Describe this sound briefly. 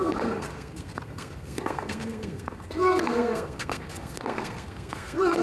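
A long tennis rally.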